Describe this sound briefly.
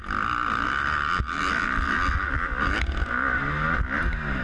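Kawasaki KX250F's four-stroke single-cylinder engine revving hard under racing load, its pitch rising and falling with the throttle and gear changes and dropping off briefly several times, heard through a helmet-mounted camera. Short knocks from the bike over the rough track run through it.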